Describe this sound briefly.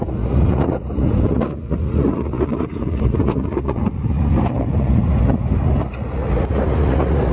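Container crane machinery running: a loud low rumble with rapid clanking and knocking as the spreader lifts a shipping container.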